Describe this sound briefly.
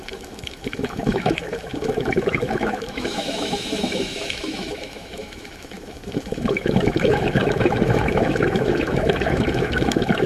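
Scuba diver breathing through a regulator, heard underwater.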